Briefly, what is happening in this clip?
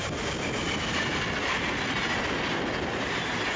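Locomotive-hauled passenger train of NS ICRm intercity coaches passing at speed.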